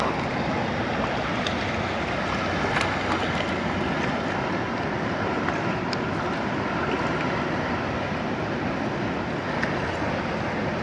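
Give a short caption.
River current rushing steadily over rocks and shallow riffles.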